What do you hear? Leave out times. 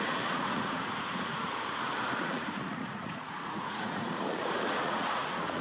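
Small lake waves washing up and breaking on a sandy beach, a steady rushing wash that swells and eases, mixed with wind on the microphone.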